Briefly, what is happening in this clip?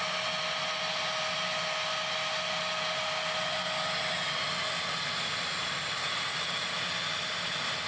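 Siemens Green Power Edition vacuum cleaner motor running with its suction completely blocked by a vacuum gauge, screaming in a steady high whine over a rushing hiss. The choked airflow holds the motor at redline.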